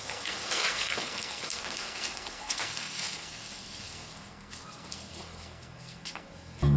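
Rustling swish of a leafy branch swept and shaken over a tiled floor, with scattered brushing strokes and small clicks. Near the end a loud, low, steady hum cuts in suddenly.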